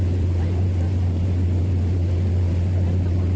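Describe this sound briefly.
Motorboat engine running steadily underway with an even, deep drone, with water rushing past the hull.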